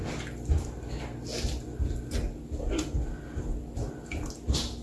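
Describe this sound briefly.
Soft wet splashes and squishes as raw albacore fillets are slid by hand into a pot of hot broth, over a faint steady hum.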